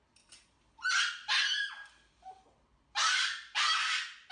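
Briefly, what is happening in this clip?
Small dog screaming.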